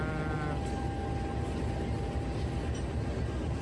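CC 203 diesel-electric locomotive idling close by: a steady low rumble with a thin steady whine above it. A short pitched sound comes in the first second.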